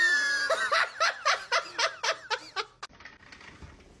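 A high-pitched squeal and then a run of laughter, about four bursts a second. It stops about three seconds in, leaving only faint taps.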